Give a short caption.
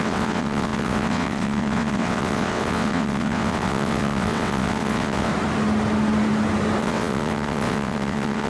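Railway station ambience: a steady mechanical hum with a constant low tone over a background hubbub.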